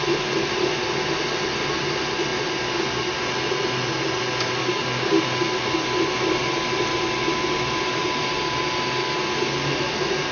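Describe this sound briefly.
QIDI X-MAX 3D printer running a print: a steady fan hum under a wavering whine from the motors driving the print head.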